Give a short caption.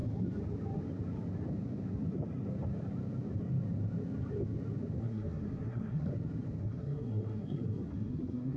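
Motorcycle engines running under way: the riding Bajaj bike and the group of motorcycles around it, heard as a steady low rumble.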